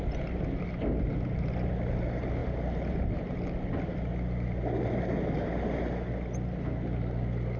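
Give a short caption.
Steady low hum of the head boat's engine over wind and sea wash, while a spinning reel is cranked to bring in a fish.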